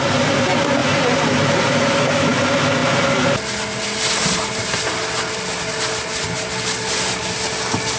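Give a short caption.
Chicken and cream filling sizzling in an aluminium pot on a gas stove while a wooden spoon stirs it, with occasional knocks of the spoon against the pot, over a steady kitchen hum.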